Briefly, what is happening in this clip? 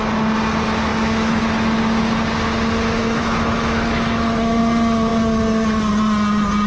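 Yamaha KT100 two-stroke kart engine running hard at high revs, its note holding high and steady with small rises and falls.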